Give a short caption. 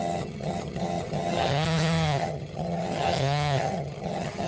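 Ported Dolmar 116si two-stroke chainsaw with a 25-inch bar cutting a large log.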